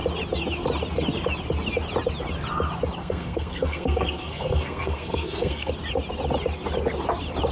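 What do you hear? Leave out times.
A large flock of young chickens peeping and clucking all at once, a dense, unbroken chatter of short high chirps.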